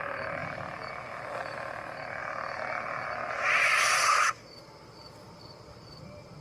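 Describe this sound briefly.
Saberforge Arbiter lightsaber sound board humming, with swells as the blade is swung.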